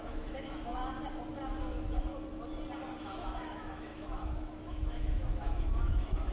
communication space skolska 28, voices from the open window
office of the telephone company with employees calling to clients